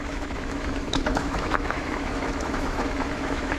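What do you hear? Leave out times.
Wind rumble on the microphone and road noise from a moving bicycle, with light rattling clicks.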